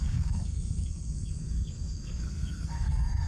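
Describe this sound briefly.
Riverside ambience of birds calling with many short, repeated chirps and a few lower arched calls, over a steady high insect drone.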